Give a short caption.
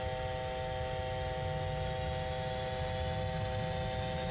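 Airbus A350 cockpit noise in the climb: a steady hum with several constant tones and a faint whine that slowly rises in pitch.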